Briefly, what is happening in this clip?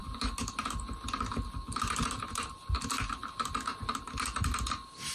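GK61 mechanical keyboard with Gateron Yellow linear switches typed on rapidly, a dense run of keystroke clicks broken by a few short pauses. This is a sound test of the stabilised keys after the stabilisers were clipped and band-aid modded to stop stabiliser wobble.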